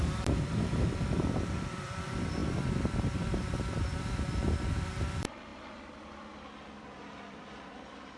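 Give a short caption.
Wind buffeting a phone microphone on an open beach, in heavy gusty rumbles.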